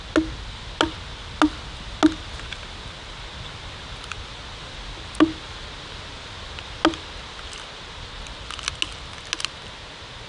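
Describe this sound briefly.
A hatchet chopping into wood on a log to split kindling.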